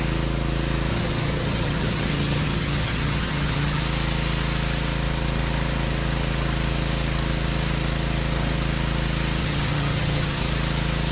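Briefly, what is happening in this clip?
Gas-engine pressure washer running steadily while its wand sprays water against a truck's cab, the engine's hum under the hiss of the spray.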